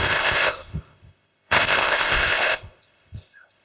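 Stick-welding arc from an E6013 electrode, struck twice in bursts of about a second each to lay tack welds joining rebar to a steel plate, with a faint click near the end.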